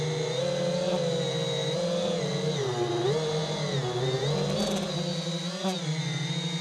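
FPV quadcopter's electric motors and propellers whining, heard from the onboard camera, the pitch dipping and rising as the throttle changes. There are two brief clicks near the end.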